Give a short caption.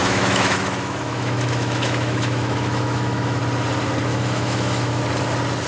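A boat engine running steadily with a low, even hum.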